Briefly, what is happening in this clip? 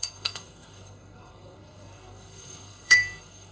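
A spoon clinking against a glass mug as crushed motichoor laddoo is scooped into it: about eight sharp, scattered clinks.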